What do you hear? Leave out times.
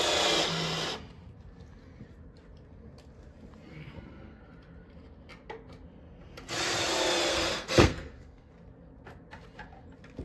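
Cordless drill driving screws to mount a storm door closer's jamb bracket, in three runs.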